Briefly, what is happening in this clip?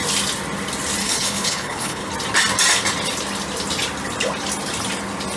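Chicken curry bubbling in an open pressure cooker while a steel ladle stirs it.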